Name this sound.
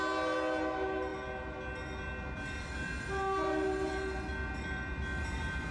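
train horn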